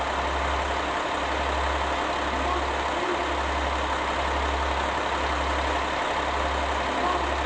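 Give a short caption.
Diesel rail engine idling steadily.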